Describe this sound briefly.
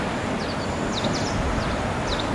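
Steady outdoor background noise, with high, thin chirping calls repeating throughout.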